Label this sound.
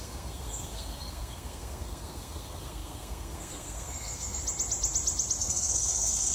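ambient noise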